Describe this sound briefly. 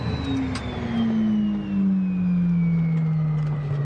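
Twin Pratt & Whitney Canada JT15D turbofans of a Hawker Beechcraft 400XP running at idle, heard from inside the cabin as a steady whine with a high tone.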